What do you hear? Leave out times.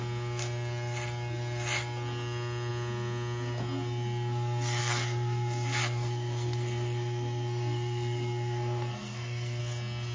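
Electric hair clippers buzzing steadily, cutting short hair on upward strokes, with several short bursts of cutting noise as the blades pass through the hair.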